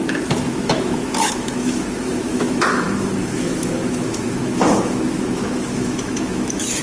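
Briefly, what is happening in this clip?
Socket wrench working the air filter housing bolts: scattered metallic clicks and short scrapes at irregular intervals, over a steady low hum.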